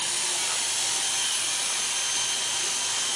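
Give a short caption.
Corded electric hair clippers buzzing steadily, the blades shearing hair very short on the side and back of a head.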